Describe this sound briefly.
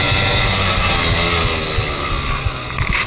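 Motocross bike engine heard from on board, revs falling and rising as the rider rolls the throttle, fading gradually.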